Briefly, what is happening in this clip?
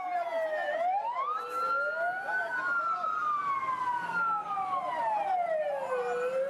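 Fire engine sirens wailing, two of them at once, each slowly rising and falling in pitch out of step with the other.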